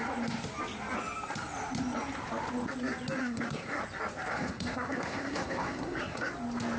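Birds and farmyard animals calling, with a low wavering call that comes and goes, quick repeated chirps near the middle, and scattered sharp clicks.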